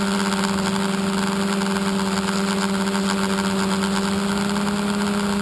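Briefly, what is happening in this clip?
Electric motors and propellers of an FPV multirotor drone, heard through its onboard camera: a steady buzzing hum whose pitch steps up and down a little several times as the throttle changes.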